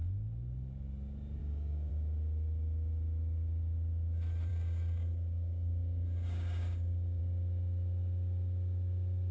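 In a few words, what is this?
truck engine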